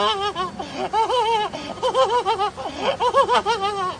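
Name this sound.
laughter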